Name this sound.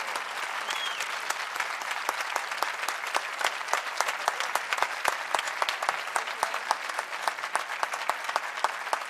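applause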